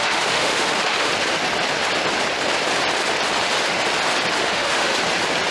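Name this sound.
wind noise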